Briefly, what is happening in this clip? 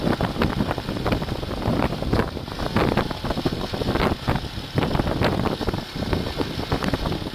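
Wind buffeting the microphone of a camera on a moving motorcycle at about 40 km/h, with irregular thumps over the engine and road noise.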